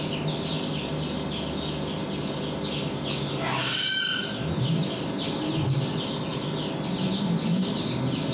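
Birds chirping steadily in the background, with one louder rising call about three and a half seconds in and a brief low dull sound about five and a half seconds in.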